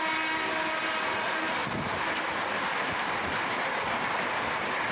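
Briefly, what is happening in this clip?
Train horn sounding loudly.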